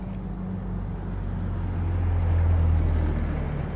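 A motor vehicle's engine running with a low drone that swells to its loudest about two and a half seconds in, then eases off.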